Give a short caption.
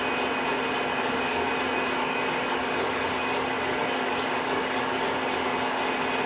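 Clausing Colchester 21-inch geared-head lathe starting up with its spindle set at 245 rpm.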